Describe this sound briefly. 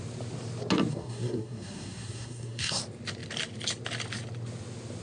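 Craft materials handled on a wooden tabletop.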